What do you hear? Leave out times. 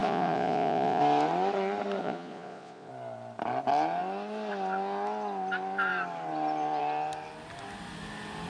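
Small hatchback race car driven hard through a slalom: its engine revs rise and fall over and over as it brakes and accelerates between the cones.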